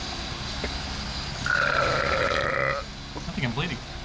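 A person's loud, croaky vocal noise, lasting about a second and starting a little before the middle.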